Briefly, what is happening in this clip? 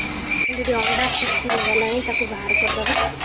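Steel kitchen pots and utensils being handled.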